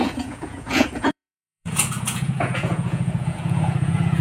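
Steel plates and lids clink as they are set into a plastic bucket. After a brief cut, an engine runs at idle: a low, steady hum with a fast even pulse that grows slightly louder near the end.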